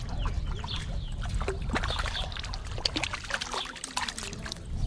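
A crappie hooked and reeled in on a light spinning rod: a quick run of clicks, and splashes as the fish thrashes at the surface and is swung up out of the water. Many short high chirps run through it.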